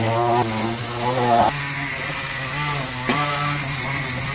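Small corded rotary tool spinning a foam polishing pad on the car body's cured clear coat. Its motor whine wavers up and down in pitch for the first couple of seconds, then runs steadier.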